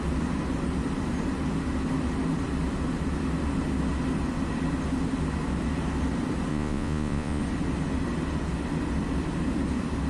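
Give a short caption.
Interior running noise of an FS ALe642 electric multiple unit in motion: a steady rumble of wheels on the rails, with faint steady high tones over it.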